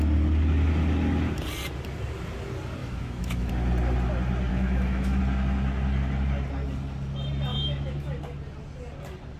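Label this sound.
engine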